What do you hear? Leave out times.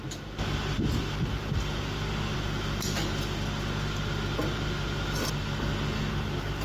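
Hand hammer striking steel bars to seat the cross bars of a steel bar grating.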